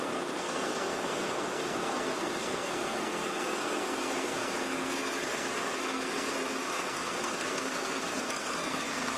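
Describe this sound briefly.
Kalamazoo AH9AW automatic horizontal band saw running steadily under power, its blade cutting short slugs off bar stock dry, without coolant. A steady machine noise with a few even hum tones.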